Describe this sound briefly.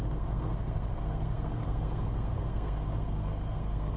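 Piper Archer III's four-cylinder Lycoming O-360 engine and propeller running steadily on final approach, heard as a loud, even drone inside the cabin.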